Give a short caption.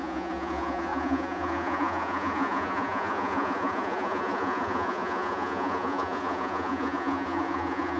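Mercedes-AMG S65 Coupe's 6.0-litre twin-turbo V12 idling steadily through its exhaust.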